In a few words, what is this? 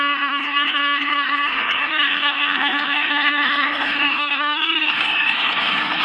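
CNC router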